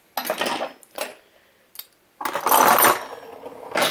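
Metal fidget spinners clinking and clattering against each other as they are picked up and shuffled by hand: a few short clinks, then a longer, louder clatter about halfway through.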